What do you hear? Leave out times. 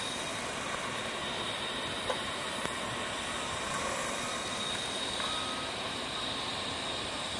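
A 2002 Dodge Stratus sedan driving slowly on concrete: engine running at low speed with tyre noise, and a steady high-pitched tone in the background.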